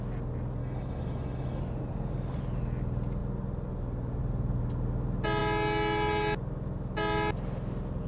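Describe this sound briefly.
Vehicle horn honking in loud multi-tone blasts, mostly in pairs.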